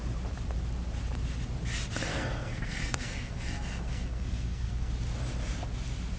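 Low steady room hum with two short, soft breaths about one and a half and two and a half seconds in.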